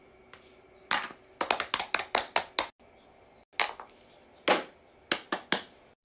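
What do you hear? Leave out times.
Bursts of rapid, sharp clicking, several quick clicks at a time, repeated over and over with short pauses between.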